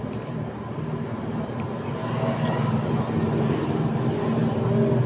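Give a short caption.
A passing motor vehicle's engine.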